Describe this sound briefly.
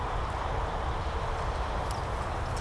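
Steady wind buffeting the microphone, a deep rumble, over the even hum of traffic on a nearby highway.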